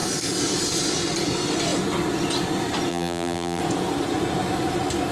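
A steady low mechanical drone, with a few light clicks over it.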